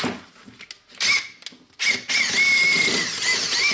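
Power drill boring through the steel of an old axe head to drill out its eye. It runs in short bursts at first, then steadily from about halfway, with a whine that rises and dips as the bit cuts.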